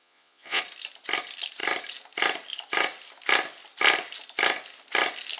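Nitro engine of a Tamiya TGX RC car being cranked over in about ten short, rough strokes, roughly two a second, without firing or settling into a run.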